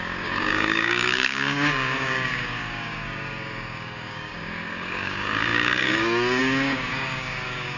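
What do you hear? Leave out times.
Supermoto motorcycle engine at speed, the revs climbing and falling again and again.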